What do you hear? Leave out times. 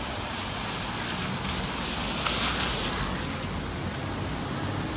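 A city transit bus driving past on a wet road.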